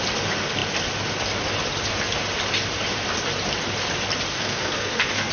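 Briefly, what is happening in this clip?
Heavy rain falling steadily, a dense hiss with many distinct raindrop hits.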